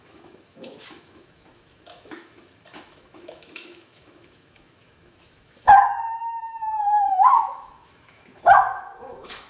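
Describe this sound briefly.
Small dog whining.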